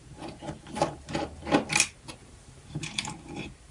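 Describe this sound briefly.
Light clicks and taps of a small Torx screwdriver working tiny screws, and of the screws being set down on a desk.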